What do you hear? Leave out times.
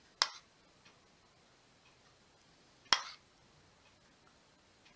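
Metal spoon clinking against a dish while dressing is scooped and spooned onto a salad.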